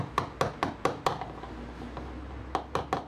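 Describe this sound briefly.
A batter-coated spoon knocked against the rim of a plastic mixing bowl to shake off soap batter.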